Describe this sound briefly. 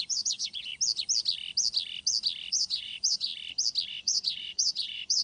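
Horsfield's bush lark (branjangan) singing without pause.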